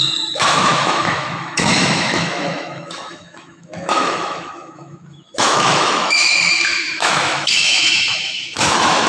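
Badminton rally: sharp racket hits on the shuttlecock, roughly one a second, each ringing out in the echo of a large hall.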